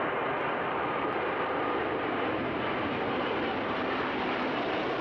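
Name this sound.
jet airliner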